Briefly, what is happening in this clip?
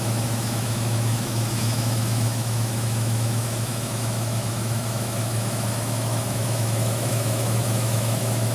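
Belt-driven dry coffee huller running steadily while dried coffee is fed through it: a continuous, unchanging low hum with a hiss above it.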